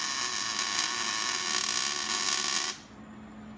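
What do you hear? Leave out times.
MIG welding arc running on steel square tubing in three runs.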